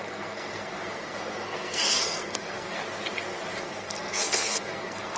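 A person slurping chow mein noodles off chopsticks, two short loud slurps about two seconds in and near the end, with faint clicks between, over a steady low hum.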